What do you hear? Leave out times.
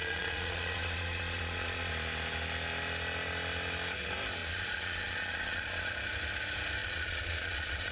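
Formula Vee racing car's 1200cc air-cooled VW flat-four at full racing speed.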